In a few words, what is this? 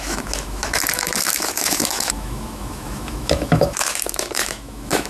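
plastic wrapper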